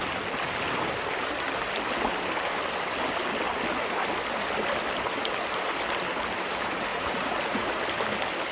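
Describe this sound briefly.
Kimchi pancake frying in oil in a frying pan on a portable gas burner.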